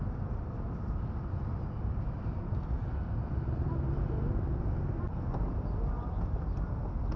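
Busy street-market ambience: a steady wash of traffic noise with indistinct voices mixed in.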